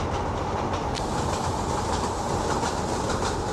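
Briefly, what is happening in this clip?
Elevated metro train passing alongside.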